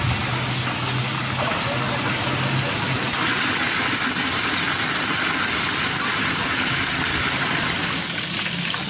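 Steady sizzling hiss of sauce cooking in a frying pan, with a few light spatula scrapes at first, changing abruptly to a brighter, slightly louder hiss about three seconds in.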